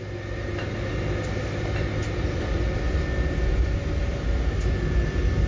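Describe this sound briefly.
Grab crane machinery running in bulk grain unloading: a steady mechanical hum with held motor tones.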